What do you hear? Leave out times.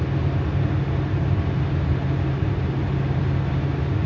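Water poured in a steady stream from a glass jar into a small glass mason jar, over a steady low hum.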